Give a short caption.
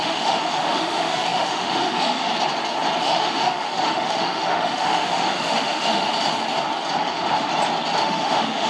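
Vibrating feeder driven by twin vibration motors, running steadily with its steel trough empty: a loud, even mechanical hum.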